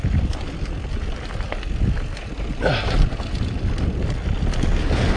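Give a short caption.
Mountain bike ridden along a dirt trail, with rumbling tyres and wind rushing over the microphone.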